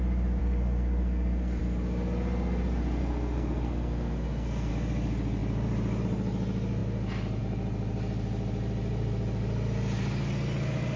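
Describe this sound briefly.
A 2011 Subaru Outback's 2.5-litre flat-four engine is started.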